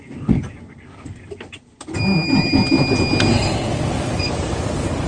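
A truck engine comes on suddenly a little over one and a half seconds in and runs loudly, with a high steady beep lasting about a second and a half just after it starts. A few clicks and a thump come before it.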